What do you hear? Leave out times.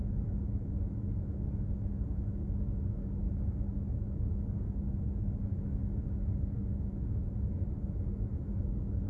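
Container ship under way: a steady low rumble from its machinery with a constant droning hum.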